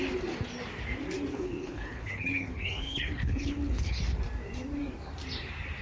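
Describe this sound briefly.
Pigeons cooing over and over in low, rounded calls, with small birds chirping higher up at intervals.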